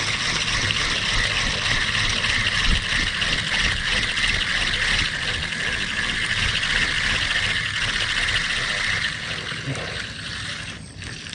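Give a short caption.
Spinning reel being cranked to wind in line.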